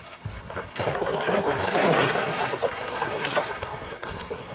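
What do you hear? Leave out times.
Lake water lapping and splashing at the rocky shore as black swans and Eurasian coots paddle close by.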